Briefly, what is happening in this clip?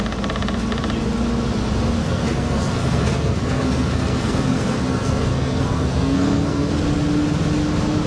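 Diesel railcar under way, heard from inside the KiHa 28 passenger cabin: a steady engine drone over the rumble of the wheels on the rails.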